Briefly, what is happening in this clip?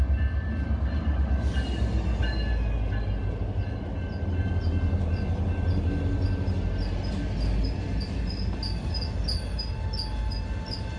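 BNSF diesel locomotive with a heavy, steady engine rumble as it pulls a freight train over a grade crossing.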